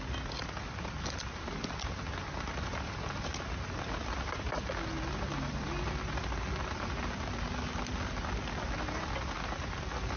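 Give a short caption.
Small wood fire crackling steadily.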